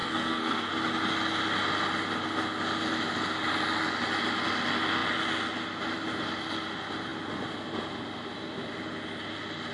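Self-propelled forage harvester chopping maize for silage, with a tractor and trailer running alongside: a steady engine and chopper drone with a hiss over it, growing a little fainter after about six seconds as the machines pull away.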